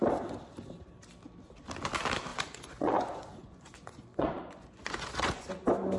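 A deck of oracle cards being shuffled by hand, with about six sharp card slaps and rustles spread a second or so apart.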